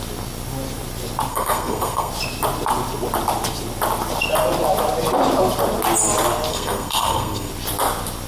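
Table tennis rally: a celluloid ball clicking off bats and the table in quick, uneven strikes, with short gaps between bursts of play.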